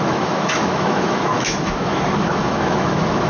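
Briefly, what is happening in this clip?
A few light clicks while a Hatsan Striker 1000x .22 break-barrel spring-piston air rifle is cocked and loaded.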